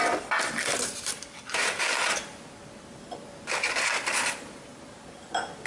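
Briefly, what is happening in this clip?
Paper liners crinkling and rustling in a tin of butter cookies as cookies are lifted out one by one, in about five short bursts.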